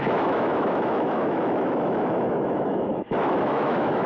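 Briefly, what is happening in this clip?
Gas hissing loudly from plant pipes and valves, with a steady whistle-like tone and a low hum.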